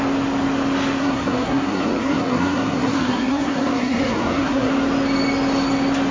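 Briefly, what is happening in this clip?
Steady machine drone around a parked jet airliner at the stand, with one constant low hum over a broad hiss.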